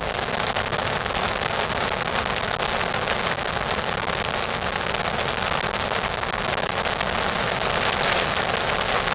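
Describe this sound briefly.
Steady rushing wind and rolling noise of a vehicle travelling at speed, loud and unchanging.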